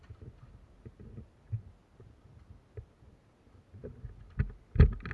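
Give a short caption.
Thumps and knocks close to the microphone.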